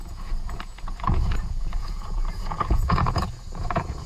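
Irregular knocks, bumps and scraping on a kayak's hull and deck as a small dog is lifted in and settled aboard, with a sharp thump a little over a second in and a cluster of knocks around three seconds.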